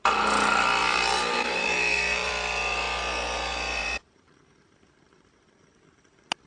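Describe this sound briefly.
Clicks and knocks of a coffee capsule being loaded and the machine closed.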